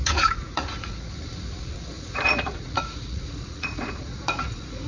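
Wooden spatula scraping and knocking in a frying pan as ghee-fried cashews are scooped out and tipped into a glass bowl: a handful of scattered taps and clinks, a couple of them ringing briefly.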